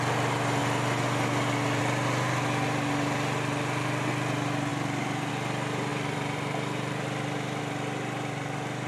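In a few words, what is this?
scooter engine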